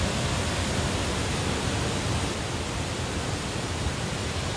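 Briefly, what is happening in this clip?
Waterfall's steady rushing water, a dense even noise with no pauses.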